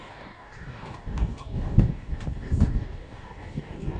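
Outdoor ballpark crowd ambience: faint, indistinct voices of fans and players, with irregular low rumbles and thumps, strongest in the middle.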